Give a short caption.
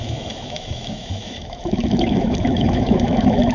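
Scuba diver breathing through a regulator underwater.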